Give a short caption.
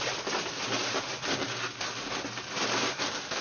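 Plastic poly mailer bag crinkling and rustling as it is handled and pulled open by hand.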